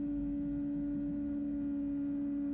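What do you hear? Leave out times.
Yamaha YZF-R6's 600cc inline-four engine, fitted with an Akrapovic exhaust, running at high revs under race load. The pitch sags and climbs as the bike goes through corners and straights.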